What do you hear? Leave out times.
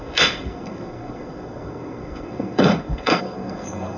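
Sharp isolated knocks of a hammer driving nails into a door frame.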